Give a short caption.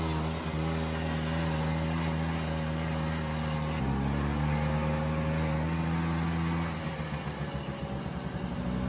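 Snowmobile engine running under way, its pitch climbing as it accelerates and dropping back several times.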